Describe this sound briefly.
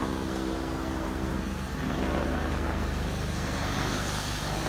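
Police helicopter flying overhead.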